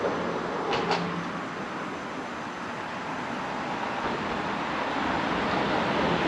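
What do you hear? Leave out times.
Road traffic passing on a busy city street.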